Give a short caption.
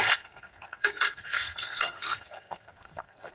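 A metal spoon stirring curry in a metal wok: a few light clinks.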